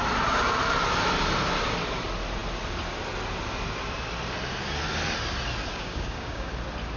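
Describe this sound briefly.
An articulated city bus drives past close by.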